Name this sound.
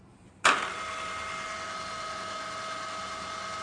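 milling machine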